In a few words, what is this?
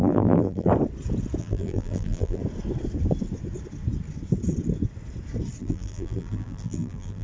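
wind noise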